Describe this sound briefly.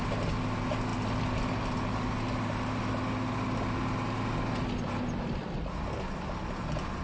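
Isuzu FVZ heavy truck's diesel engine running steadily under load as the truck drives on a rough dirt track, heard from on board.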